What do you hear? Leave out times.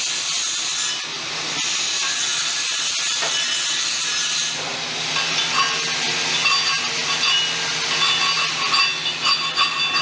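Shielded metal arc (stick) welding: the electric arc hisses steadily.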